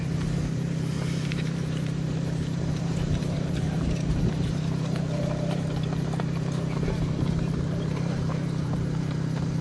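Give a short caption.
Hoofbeats of a pair of Lipizzaner horses moving at pace on grass while pulling a carriage, over a steady low hum.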